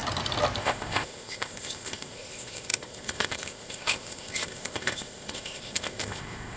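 ATG tape gun laying a strip of adhesive tape along a paper frame: a faint run of small, irregular clicks and ticks from the gun's mechanism and the tape on the card.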